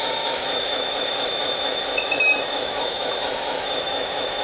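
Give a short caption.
Hydraulic pump of a 1/14 metal RC wheel loader running steadily with a thin whine as the bucket is lowered and tilted, its pitch shifting slightly as the hydraulic load changes.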